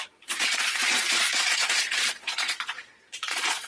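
Small clear plastic zip bags of diamond painting drills crinkling and rustling as a joined strip of them is handled, in uneven bursts with brief pauses.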